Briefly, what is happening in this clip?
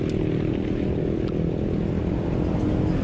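Roadside traffic beside a moving bicycle: motorcycles and cars running close by, their engine pitch sliding up and down as they pass.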